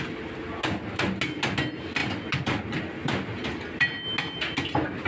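Rapid, irregular knocks of a blade chopping on a wooden chopping block, about three a second, as live mud crabs are split, over a steady kitchen hum.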